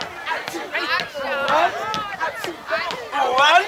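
Voices of an aerobics class calling and shouting in rising whoops, over sharp clicks that come about twice a second, with a loud call near the end.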